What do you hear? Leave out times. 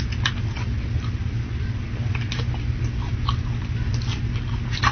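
Close-up eating sounds: chewing and crunching of crispy breaded fried chicken, with scattered sharp crackles, over a steady low hum.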